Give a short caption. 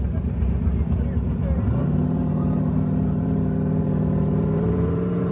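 A car engine running with a low, uneven rumble.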